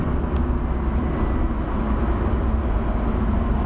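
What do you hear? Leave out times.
Dodge Charger's V8 engine heard from inside the car at speed on track.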